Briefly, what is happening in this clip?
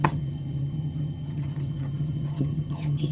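Metal spoon stirring and beating gram-flour batter in a bowl.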